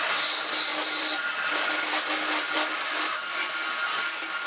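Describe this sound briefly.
Wood lathe running with a steady motor hum while a turning tool scrapes the spinning hardwood piece.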